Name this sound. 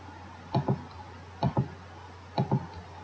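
computer mouse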